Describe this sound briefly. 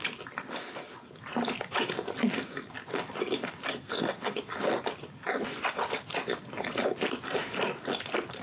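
Close-miked chewing of a mouthful of steamed seafood.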